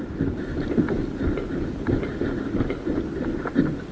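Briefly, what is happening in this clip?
Footsteps of a person walking on a concrete floor: soft, irregular thuds.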